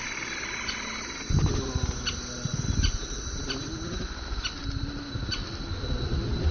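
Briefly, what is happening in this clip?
Wild birds calling.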